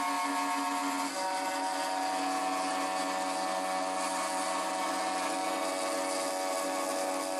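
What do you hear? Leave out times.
Self-made high-speed milling spindle, driven by a brushless motor, running with a steady whine while a small end mill cuts 7075 aluminium.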